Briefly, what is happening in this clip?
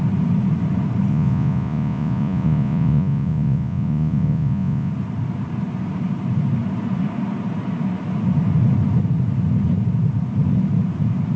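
Steady low outdoor rumble picked up by the nest camera's microphone, swelling and easing slowly, with no calls from the eagles.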